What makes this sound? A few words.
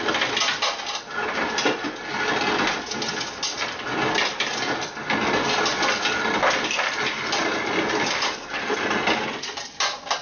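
ice dispenser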